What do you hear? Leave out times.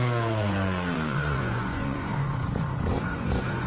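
Pro Kart 125cc go-kart engine heard from onboard, revving up and falling back over and over.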